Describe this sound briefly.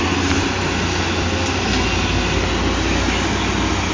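Diesel engine of a Volvo crawler excavator running steadily under load as it digs, a low even hum with a few faint ticks.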